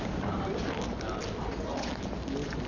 Märkische Str., Hoppegarten, Deutschland - S5 Recording, Station Birkenstein
This recording was done inside the S5, with a zoom microphone. The recording is part of project where i try to capture the soundscapes of public transport ( in this case a train)
Märkisch-Oderland, Brandenburg, Deutschland